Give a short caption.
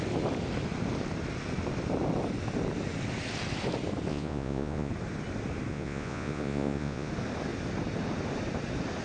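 Shallow sea surf washing over a sandy beach: small waves breaking and foam rushing in, a steady rushing with a brighter hiss now and then. Wind buffets the microphone throughout.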